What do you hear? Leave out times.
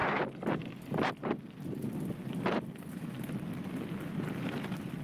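Wind buffeting a camera microphone on a mountain bike riding fast downhill, with tyres rushing over a dirt and gravel trail.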